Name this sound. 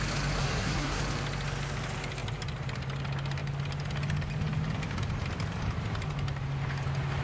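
armoured vehicle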